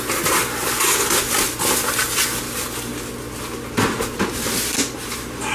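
Scattered light taps, clicks and rustles of small items being handled on a wooden counter, a cluster in the first two seconds or so and another about four to five seconds in.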